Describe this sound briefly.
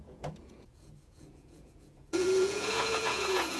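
A new ebony nut is cut and shaped with power tools. First come quiet tapping and rubbing as the blank is handled.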